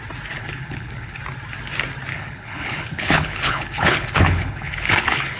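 Unboxing handling noise: a nylon drawstring bag and cardboard carton being handled, with light rustling and two knocks about three and four seconds in, the second the louder.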